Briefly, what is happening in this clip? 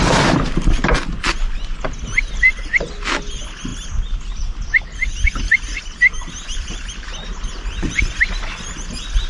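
Wild birds chirping, with many short high notes repeated irregularly over a faint chorus of other birdsong.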